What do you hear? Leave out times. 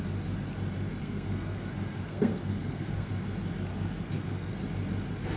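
Steady low machine hum.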